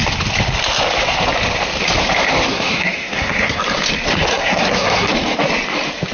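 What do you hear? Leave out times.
Mountain bike riding down a rough dirt singletrack: tyres rolling over dirt and roots, with the bike rattling and knocking over bumps in an irregular patter.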